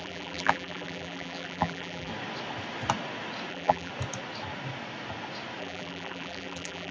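Computer mouse clicking: several short single clicks, roughly a second apart, over a faint steady hiss.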